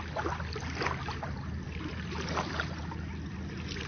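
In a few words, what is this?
waves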